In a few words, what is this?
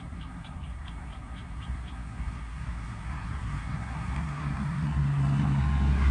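car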